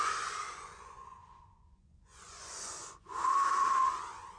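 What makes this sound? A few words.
whoosh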